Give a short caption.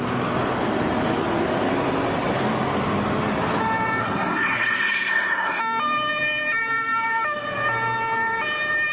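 German police two-tone sirens (Martinshorn) on a convoy, several overlapping as they alternate between two notes.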